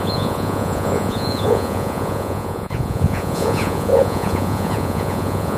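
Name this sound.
bird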